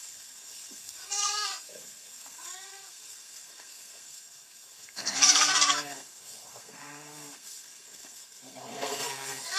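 Sheep bleating in a lambing pen: about six separate calls, some high and thin like newborn lambs, others much deeper like ewes answering, the loudest about five and a half seconds in.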